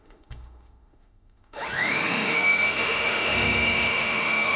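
Mailtank SH-15 electric hand blower switched on in blow mode about one and a half seconds in: its motor whine rises quickly to a steady high pitch over a loud rush of air.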